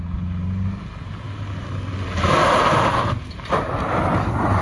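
Renault Clio Mk2 car running: a steady low engine hum, then a loud rushing noise from about two and a half seconds in, briefly dipping, with a sharp click just before the four-second mark.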